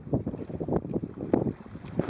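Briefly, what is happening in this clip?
Wind buffeting the microphone.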